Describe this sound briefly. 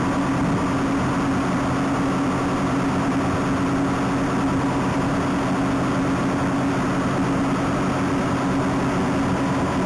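Raspberry harvester running steadily as it works along a row of canes: a constant engine drone with a steady higher whine above it.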